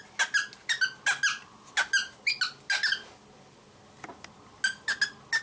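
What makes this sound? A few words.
cockatiel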